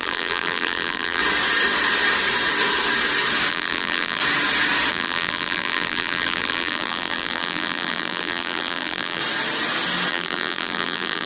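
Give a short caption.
Overhead rain shower head running, water spraying steadily onto the floor of a tiled shower.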